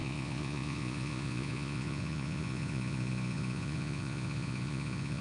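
Turbocharged 2.0-litre Hyundai Tiburón inline-four with forged internals and a Precision 6262 turbo, idling steadily.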